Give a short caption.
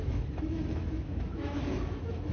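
Freight cars rolling past at close range over rough track.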